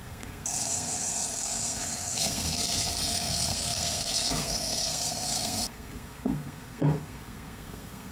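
AeroPress coffee maker being plunged: a steady hiss of coffee and air forced through the filter for about five seconds, then two short knocks, the second louder.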